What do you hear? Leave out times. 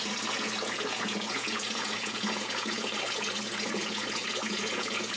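Water steadily splashing and pouring into an indoor koi tank, as from a filter return or small waterfall, with a low steady hum underneath.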